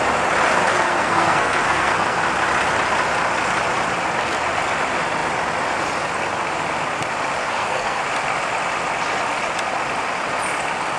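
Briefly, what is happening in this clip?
Steady engine and road noise of AEC Routemaster double-decker buses driving past one after another.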